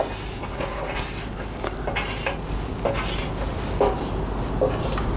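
Marker pen drawing on a bare aluminium panel: faint scratching strokes with a few light ticks.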